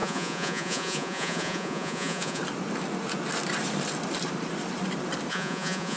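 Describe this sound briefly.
A thin plastic zip tie being worked around RC truck wiring: soft handling noise and a few faint clicks.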